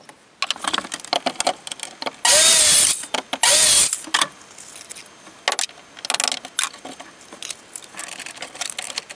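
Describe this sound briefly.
Hand plumbing work on PEX tubing in an open stud wall: scattered knocks, clicks and short rattles as the tubing is handled, clipped and fastened to the wood framing.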